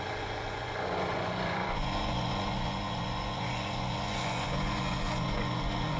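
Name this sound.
electric motor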